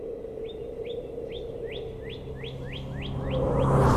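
A songbird singing a series of about ten quick rising chirps that come faster and faster, over a steady low hum. A rushing swell builds near the end.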